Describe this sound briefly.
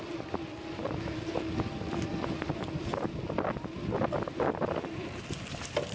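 Wind buffeting the microphone of a phone carried on a moving bicycle, with tyre rumble and many short rattling knocks as the bike rolls over the path.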